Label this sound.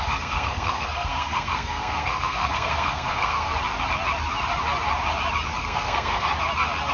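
flamingo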